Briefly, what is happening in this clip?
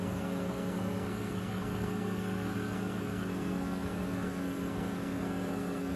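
A recently overhauled Suzuki 140 hp four-stroke outboard runs steadily at speed, pushing the boat along, with the rush of water and wake underneath. Its pitch shifts slightly a few times.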